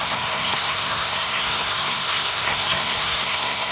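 Bone-in beef chunks and sliced onion sizzling steadily in hot oil in a stainless steel pan.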